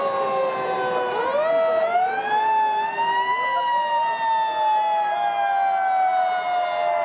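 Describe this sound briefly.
Fire truck sirens.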